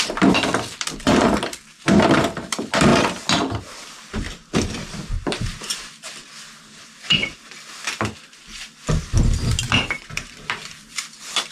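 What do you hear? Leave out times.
Plaster being broken off an old lath wall by hand: irregular cracks and knocks, with chunks of plaster and lath clattering as they drop and are sorted into plastic tubs.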